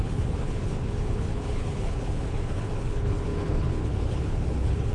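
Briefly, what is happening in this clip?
Tow truck driving on a rain-soaked road, heard from inside the cab: a steady low engine and road drone, wet tyres on standing water, with a faint steady whine above it.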